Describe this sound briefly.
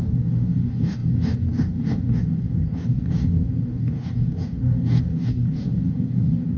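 Pencil scratching on sketchbook paper in faint runs of quick back-and-forth strokes, with short pauses between the runs. A steady low hum sits underneath.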